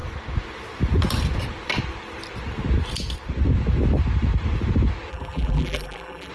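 Cotton crochet thread and fabric handled close to the microphone, with a few sharp clicks from small black thread snips as they are picked up and opened, three in the first half and one more near the end.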